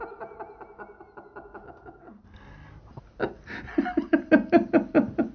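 An old man laughing in a run of short chuckles that trail off, a breath drawn about two and a half seconds in, then a second, louder run of chuckling.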